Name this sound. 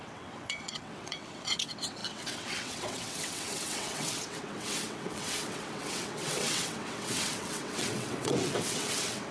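cleaver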